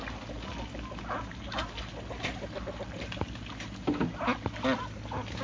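Domestic ducks and geese calling: scattered short quacks and honks, with the loudest cluster of calls about three and a half to four and a half seconds in.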